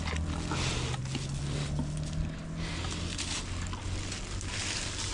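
A steady low engine hum from a vehicle, with light rustling and scattered clicks over it. The higher of its two tones fades out about two and a half seconds in.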